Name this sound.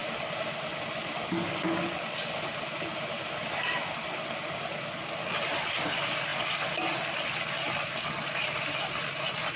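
frying food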